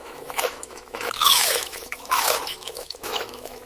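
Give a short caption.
Close-miked biting and chewing of crumb-coated fried onion rings.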